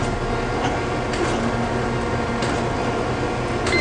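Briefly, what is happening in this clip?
Kent KGS-84AHD hydraulic surface grinder running with a steady hum while the wheel sparks out with no downfeed.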